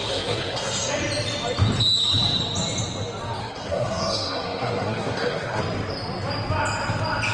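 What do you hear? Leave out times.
Indoor basketball game in a large, echoing gym: a basketball bouncing on the wooden court, with players and spectators calling out indistinctly.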